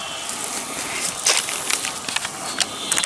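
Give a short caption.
Outdoor forest ambience: irregular sharp clicks and snaps.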